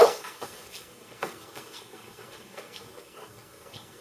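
Cardboard box being opened and handled: a brief scrape as the lid flap swings open, then a few light taps and rustles as hands move among the papers and cables inside.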